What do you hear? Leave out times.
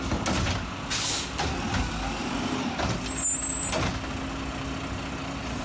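Mack front-loading garbage truck with a Curotto-Can arm working wheeled carts: a steady engine and hydraulic drone under repeated clunks and bangs as carts are gripped, tipped and set back down.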